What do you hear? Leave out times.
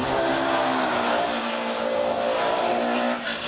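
Jiotto Caspita's Judd V10 racing engine revving hard as the car drives past on a circuit, its pitch rising and falling as it accelerates and changes gear, over a few passes with abrupt cuts between them.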